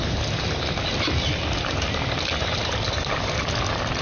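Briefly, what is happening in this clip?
Kitchen tongs clicking and tapping a few times against a steel stockpot and a plastic blender cup as soft cooked peppers and vegetables are lifted into the cup, over a steady low rumble.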